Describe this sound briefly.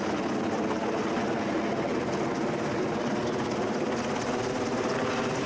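Sikorsky UH-60A Black Hawk helicopter in flight, its main rotor and twin turboshaft engines running loud and steady.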